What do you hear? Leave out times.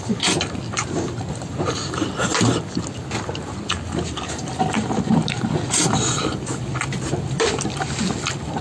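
A man chewing mouthfuls of rice and curry eaten by hand, picked up close by a clip-on microphone: irregular wet mouth clicks and smacks with some breathing.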